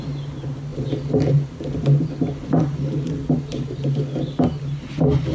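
Small irregular clicks and scrapes of wire threads being bent and wrapped by hand on a chicken-wire sculpture, the sharpest click about a second before the end, over a steady low hum.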